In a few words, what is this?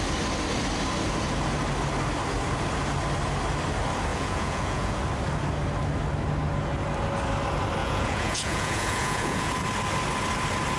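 truck engine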